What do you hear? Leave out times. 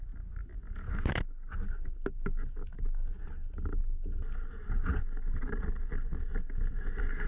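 Underwater sound picked up by a freediving spearfisher's camera: a steady low rumble with crackling clicks and several sharp knocks.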